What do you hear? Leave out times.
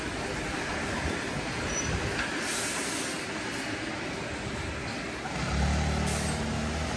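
Road traffic on a city street.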